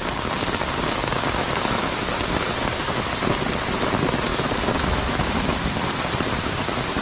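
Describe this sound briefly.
Heavy downpour of rain pouring steadily onto pavement and a flooded road: a dense, unbroken hiss that shifts slightly in tone a couple of times.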